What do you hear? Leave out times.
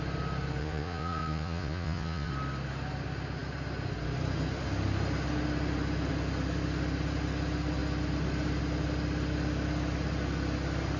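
Self-propelled hydraulic boat trailer's engine running steadily as it moves.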